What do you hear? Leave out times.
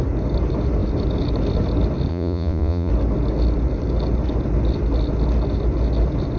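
Steady low rumble of wind and road noise on the microphone of a moving vehicle, with a faint flickering high hiss above it.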